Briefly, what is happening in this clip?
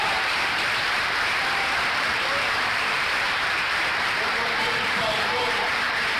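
Congregation applauding, steady clapping filling the hall, with scattered voices calling out over it.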